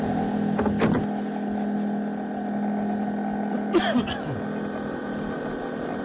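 Steady mechanical hum of a motor on a small fishing boat, with sharp knocks about half a second in and again about three and a half seconds in.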